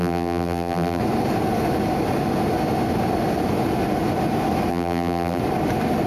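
Steady cabin noise inside a Boeing 757-200 in flight, heard from a window seat beside its Rolls-Royce RB211 engine: a constant, even rush of engine and airflow.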